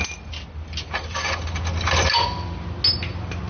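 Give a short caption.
Metal clinks and rattles from bolts and hand tools being worked loose from a lower control arm, with a few sharp, ringing metal-on-metal clinks.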